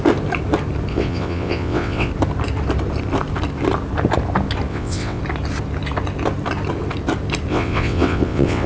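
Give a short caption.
Close-up chewing and biting of crispy KFC Double Down fried chicken, with wet mouth sounds and frequent short crunches of the fried coating.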